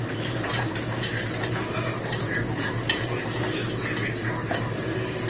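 Hot frying oil crackling, with many small irregular pops over a steady low hum.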